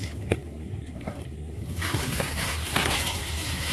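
Footsteps and rustling as someone pushes through dense grass and brush, with a few light snaps early and the brushing of leaves growing louder from about halfway.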